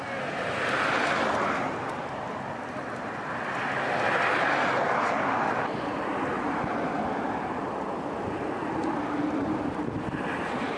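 Road traffic noise: a steady roar of passing vehicles, swelling twice in the first half and then holding steady.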